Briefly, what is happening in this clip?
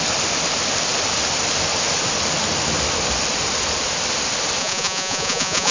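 River water rushing steadily over a low concrete weir.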